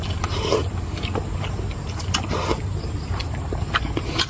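Spoon clinking and scraping in a bowl of soup, with scattered sharp clicks and eating noises, over a steady low hum.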